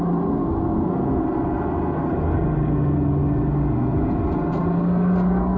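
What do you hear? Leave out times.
Electric go-karts running on a rooftop race track.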